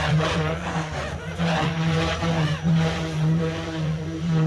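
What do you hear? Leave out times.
Goosky S2 electric RC helicopter in flight: a steady buzz of the spinning rotors with a motor whine that rises and falls as the pitch changes through manoeuvres, and louder whooshes of the blades several times.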